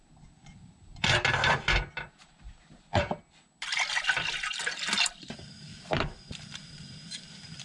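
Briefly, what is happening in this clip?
Clicks and knocks of a plastic food tub, a metal mug and utensils being handled beside a portable gas stove.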